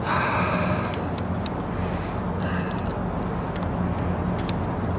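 Steady low rumble of city background noise. A short breathy vocal sound comes about half a second in, and from about the middle on there are light, scattered metallic clicks of padlocks being handled on a fire-escape railing.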